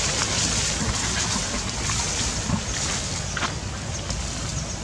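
Steady outdoor background noise, a low rumble under a hiss like wind on the microphone, with a few faint short clicks.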